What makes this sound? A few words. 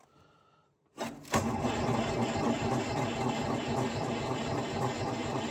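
engine starter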